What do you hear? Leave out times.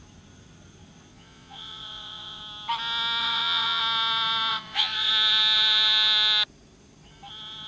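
A frog calling.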